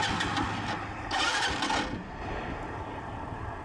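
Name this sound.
motorcycle engine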